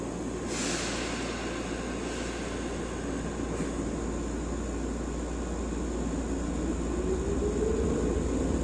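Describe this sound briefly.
Nagano Electric Railway 8500-series (ex-Tokyu) electric train heard from inside a car. It runs loudly through a tunnel with a rising motor whine.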